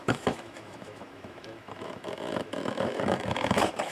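Cardboard trading-card box being handled and slid open: rubbing and scraping of card stock, with a few sharp knocks and taps.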